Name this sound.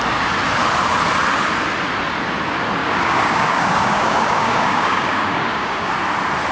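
road traffic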